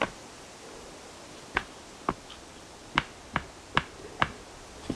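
A wooden stake being hammered down into stony ground to loosen the soil: eight sharp knocks, one on its own near the start, then a pause and a run of seven quicker knocks about half a second apart.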